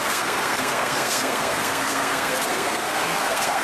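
A steady, loud rushing noise with a faint voice beneath it.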